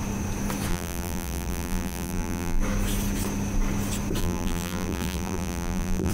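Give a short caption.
Marker writing on a whiteboard: faint, short scraping strokes and light taps of the felt tip as digits are written out.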